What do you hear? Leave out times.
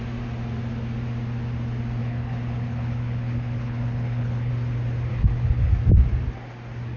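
Electric fans running with a steady hum and hiss of moving air.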